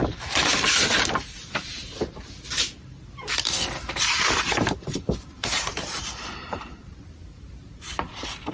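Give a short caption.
Paper and craft materials being handled on a tabletop.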